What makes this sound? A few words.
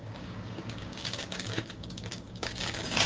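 foil wrapper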